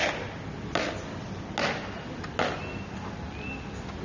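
Marching footsteps stamped down on a paved courtyard: four sharp steps a little under a second apart, the last about two and a half seconds in.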